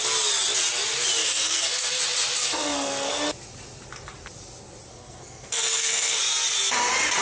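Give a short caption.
Carving chainsaw cutting into a wooden log, its motor pitch rising and falling as it cuts. The sound comes in a string of short stretches that stop and start abruptly.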